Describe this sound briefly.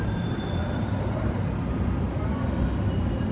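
Steady low rumble of a subway train running at the platform.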